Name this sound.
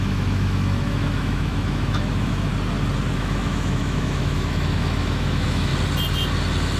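excavator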